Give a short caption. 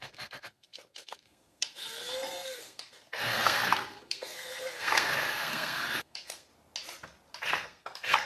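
Small electric motors of a radio-controlled Huina toy excavator and dump truck whining in many short start-stop bursts, the pitch rising and falling as the motors speed up and slow down while the arm, bucket and dump bed move.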